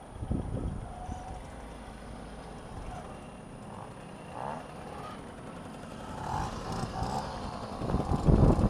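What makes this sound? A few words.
moped engine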